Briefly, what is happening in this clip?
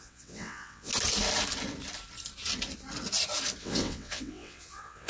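A lace monitor seizing a mouse from metal feeding tongs.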